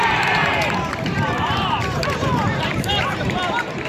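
Several people shouting and cheering at once just after a goal is scored in a football match, with a loud burst of overlapping voices at the start that carries on as scattered shouts.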